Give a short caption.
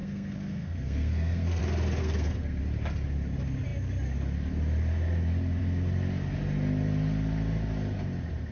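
Vehicle engine running under way.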